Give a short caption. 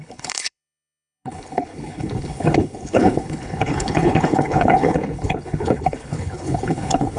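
Underwater scuba breathing: exhaled bubbles from a diver's regulator gurgle in repeated uneven bursts.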